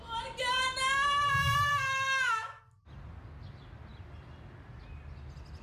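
A female voice holds one long high note for about two and a half seconds, rising slightly and then sliding down before it cuts off abruptly. It is followed by a steady, low outdoor background hum.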